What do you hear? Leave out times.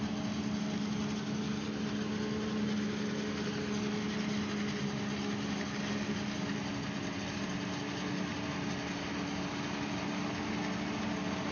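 Self-propelled forage harvester and tractor diesel engines running steadily as maize is chopped and blown into the trailer, a constant drone with a strong low hum.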